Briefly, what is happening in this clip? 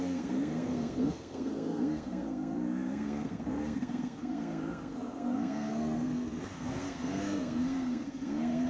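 Off-road dirt bike engine ridden over a steep, rough woodland trail, its revs rising and falling constantly as the throttle is worked.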